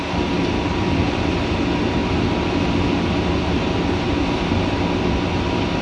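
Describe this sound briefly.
Steady mechanical drone of a container ship's machinery, a low hum with a faint constant whine above it.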